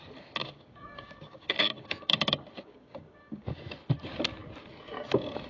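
Mountain bike rolling over a wet paved street: irregular knocks and rattles as it jolts over bumps, over a steady hiss of tyre and road noise.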